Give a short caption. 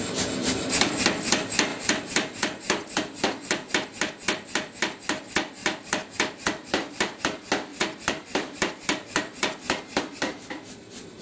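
Say-Mak SPH 60 self-contained air power hammer, 60 kg, striking a glowing billet of S7 tool steel in fast, even blows.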